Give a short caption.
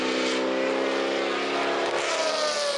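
Group C sports-prototype race cars running at speed, more than one engine heard at once.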